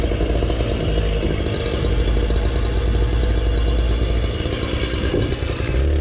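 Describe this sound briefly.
An engine runs steadily throughout, with a couple of short knocks.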